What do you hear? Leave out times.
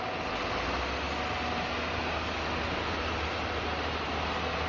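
Scania P440 6x6 dump truck's diesel engine running as the loaded truck drives slowly through mud, its pitch gliding.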